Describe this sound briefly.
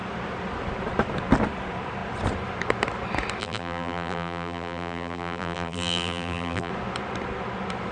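Clicks and knocks of a phone being handled and adjusted at close range, over a steady background hum.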